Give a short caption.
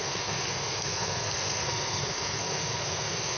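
A car engulfed in flames.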